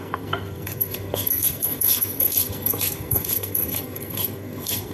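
Steel spoon stirring and scraping gram-flour batter in a stainless steel bowl: faint, irregular scrapes and light clinks of metal on metal.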